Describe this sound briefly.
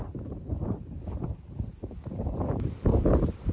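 Wind blowing across a phone microphone outdoors, in gusts that rise and fall. The sound is heaviest at the low end and changes abruptly several times as short clips cut from one to the next.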